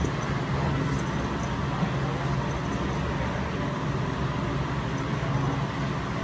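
Steady, even whooshing noise of a running electric pedestal fan, with no distinct sound from the cats.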